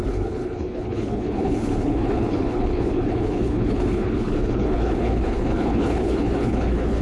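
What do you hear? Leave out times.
Steady rumble and hiss of a drive-through tunnel car wash's machinery running, heard from inside the car's cabin.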